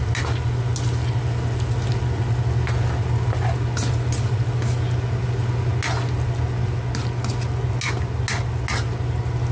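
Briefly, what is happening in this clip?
Chicken and chicken liver frying in a metal wok while a spatula stirs them, the spatula knocking sharply against the pan now and then, over a steady low hum.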